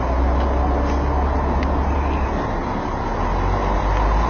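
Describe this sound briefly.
Road traffic noise: vehicle engines running in a continuous din.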